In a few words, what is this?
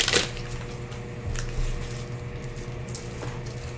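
card pack wrapper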